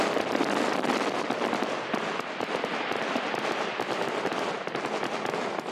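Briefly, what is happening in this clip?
Aerial fireworks bursting: a dense, continuous crackle with many sharp bangs.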